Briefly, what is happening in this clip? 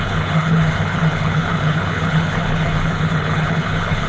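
ATR 72-600's Pratt & Whitney PW127 turboprops and six-blade propellers droning steadily in flight, heard from inside the cockpit as a low hum under a constant rush of airflow noise.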